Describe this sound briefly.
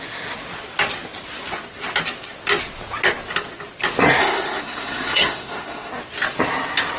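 Irregular metallic clicks, clinks and rattles of tools and metal fittings being handled at an oil burner's fuel pump, with no burner running.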